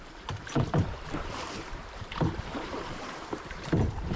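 Inflatable raft being rowed through a river bend: a few oar strokes knock and splash, irregularly about a second or so apart, over steady moving water with wind rumbling on the microphone.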